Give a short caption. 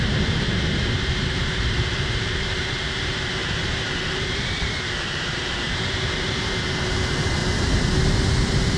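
A 3-inch cinewhoop FPV quadcopter's brushless motors and ducted propellers whine steadily over a rushing noise, picked up by the GoPro mounted on the drone.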